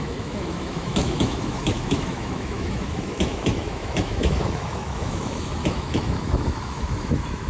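Northern Class 170 Turbostar diesel multiple unit passing over the tracks: a steady low rumble under clicks from its wheels over rail joints and pointwork, often in quick pairs a fifth of a second apart.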